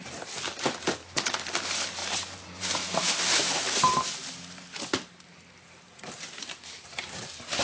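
Crumpled newspaper packing and a plastic shopping bag rustling and crinkling as a cardboard box is unpacked by hand, with scattered clicks and knocks. It is busiest in the first half and quieter with a few clicks after the middle.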